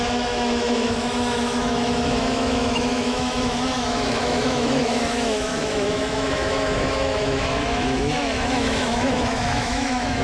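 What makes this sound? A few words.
drone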